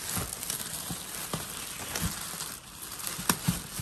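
Clear plastic bag and paper wrapping crinkling and rustling as they are handled and pulled from a cardboard box, with two sharper crackles near the end.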